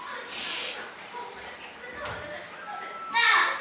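Small children playing rough on a floor, with scattered faint sounds and then a loud, high-pitched child's shout near the end.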